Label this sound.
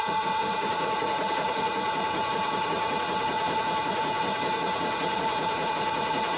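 lathe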